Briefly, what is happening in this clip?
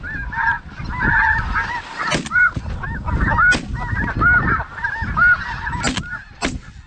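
Shotgun shots from the hunters, about six in all.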